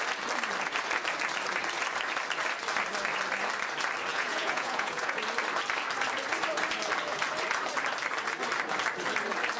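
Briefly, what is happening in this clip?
Audience applauding steadily with dense clapping, with a few voices in the crowd.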